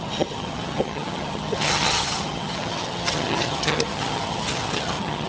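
Three chops of a kitchen knife through folded dough onto a wooden cutting board, cutting kalguksu noodles, in the first second. Then the steady rushing of a large pot of water at a rolling boil on a gas burner, over a low hum.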